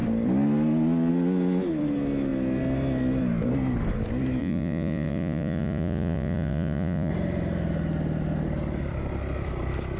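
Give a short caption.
A KTM EXC enduro dirt bike's single-cylinder engine under way, its note repeatedly rising as the throttle opens and dropping back at each gear change or easing off.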